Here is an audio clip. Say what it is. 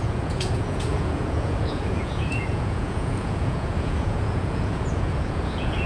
Soundscapes > Urban
ambiance with distant traffic jogging track 02
A recording of the ambiance on the jogging track area of Diponegoro University. Recorded relatively deep into the park, sounds of nature, wind, running water, and distant vehicles can be heard.
jogging, vehicle, distant, park, soundscape, urban, track